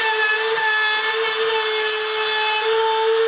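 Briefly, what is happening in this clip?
Makita 18V cordless compact router with a round-over bit running at full speed, a steady high whine over the hiss of the bit cutting along the edge of a plastic water tank.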